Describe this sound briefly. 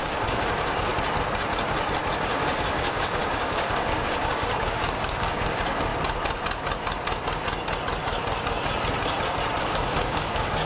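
Vintage John Deere two-cylinder tractor engine running at low speed with an even, rapid firing beat as the tractor creeps forward.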